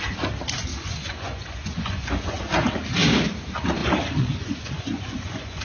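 African pygmy goats shifting about in a pen of wood shavings, with faint rustling and small knocks. About halfway through comes one short, louder sound from a goat.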